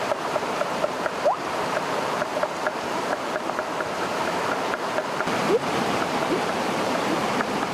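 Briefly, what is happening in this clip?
A stream running steadily over rocks.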